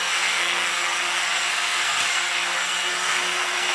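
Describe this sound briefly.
Handheld immersion (stick) blender running steadily in a bowl of raw cold-process soap batter, a constant motor hum with a hiss, blending the oils and lye water toward trace.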